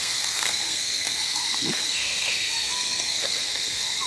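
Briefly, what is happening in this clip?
Steady high-pitched drone of insects, with a few short, faint falling chirps.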